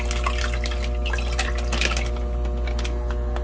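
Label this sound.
liquid pouring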